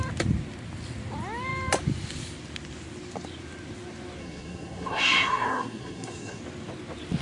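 A cat meowing three times, each short meow rising in pitch and then holding. A louder rustling clatter comes in near the end.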